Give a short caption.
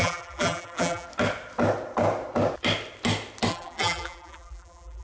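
Hammering on wood.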